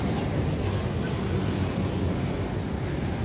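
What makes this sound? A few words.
truck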